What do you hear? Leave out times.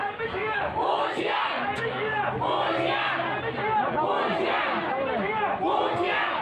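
Crowd of football supporters in the stand, many voices shouting together.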